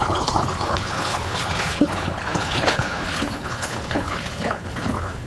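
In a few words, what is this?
pouring water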